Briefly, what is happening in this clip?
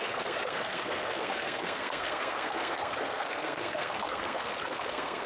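Creek water rushing steadily through a Robinson sluice box and over its riffles, with a few faint ticks.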